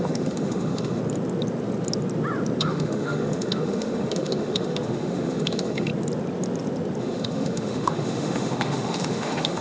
South Hill, NY, USA - Creek with crows
Stereo recording on a mixpre with shotgun mic in a field near Ithaca College with a creek running through it and crows flying around.